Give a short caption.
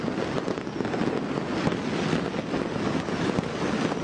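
Fireworks and firecrackers going off all at once across a city, countless pops and bangs overlapping into a continuous crackle with no pause.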